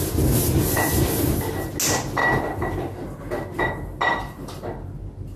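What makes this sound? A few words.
pipe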